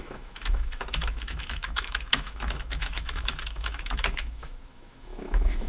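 Fast, irregular typing on a computer keyboard, with a couple of low thumps about half a second in and again near the end.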